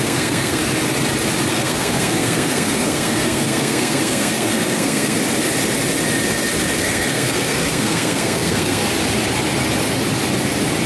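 Märklin H0 model trains running on the layout: a steady whirr of the locomotive motors and a rumble of wheels on the track.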